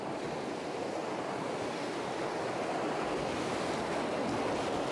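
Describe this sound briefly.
Whitewater of a river rapid rushing around a drift boat, growing steadily louder as the boat runs into the waves.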